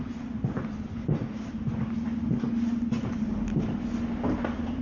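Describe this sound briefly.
Inside an ER2K electric multiple-unit car: a steady low hum from the train's equipment with scattered clicks and knocks.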